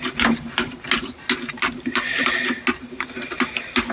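Quick-release, keyless Jacobs-style drill chuck in the lathe headstock being twisted tight by hand on a center drill: a string of sharp, irregular clicks, a few a second.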